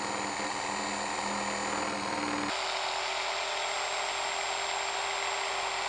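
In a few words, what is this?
reciprocating saw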